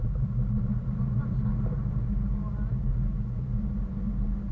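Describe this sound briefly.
Wind buffeting an action camera's microphone in flight, a steady low rumble.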